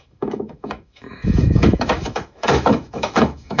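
Plastic front cover panel of a NIU N1S electric scooter being pressed and knocked into its clips: a run of plastic knocks and clunks, the loudest a sharp snap a little under three seconds in.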